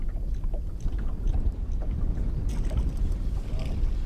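Wind buffeting the microphone on an open boat deck: a loud, uneven low rumble, with a few faint clicks over it.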